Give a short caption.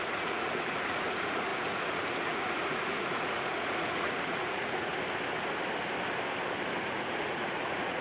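Steady, even rush of running, splashing water in a koi pond, with no change in level.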